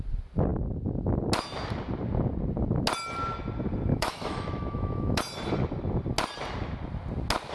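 Kahr CM9 9mm pocket pistol fired in a steady string, about one shot a second, each shot followed by the clang and ring of a steel target being hit.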